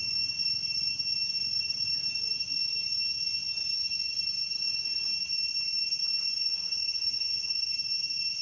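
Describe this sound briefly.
Cicadas droning: one steady, high-pitched tone held without a break.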